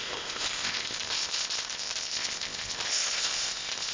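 Open wood fire crackling under a wok of fish soup: a steady run of small pops and clicks, louder for a moment about three seconds in.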